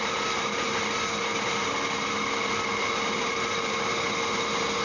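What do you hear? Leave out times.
A 3-horsepower bandsaw with a wide carbide-tipped, variable-pitch blade resawing a wide board along its length, over the steady rush of a dust collector.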